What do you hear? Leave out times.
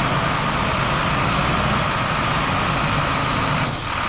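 Diesel mini excavator working hard in a track-pulling test.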